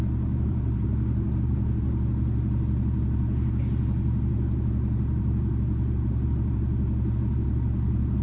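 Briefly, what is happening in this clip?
Orion VII city bus engine heard from aboard the bus, running at a steady low note.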